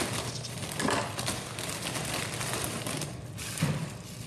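Plastic bubble wrap rustling and crinkling as it is handled, with a few sharper crackles.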